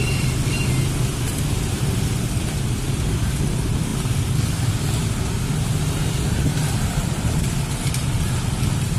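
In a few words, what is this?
train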